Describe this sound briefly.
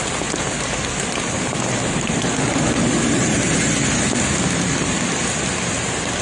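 Steady rain in a forest.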